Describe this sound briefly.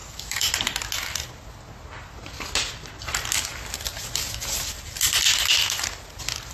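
Aerosol spray paint cans hissing in short spurts.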